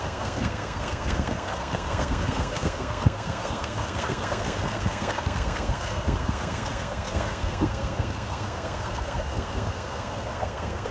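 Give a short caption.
River water rushing and splashing past a paddle steamer under way, a steady wash with a deep rumble beneath it and wind buffeting the microphone.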